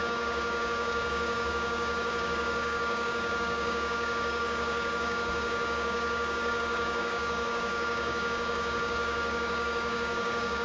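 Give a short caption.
Wood lathe running steadily with a felt buffing wheel in its chuck, a whine made of several steady tones while a resin dragon's egg is held against the wheel and polished.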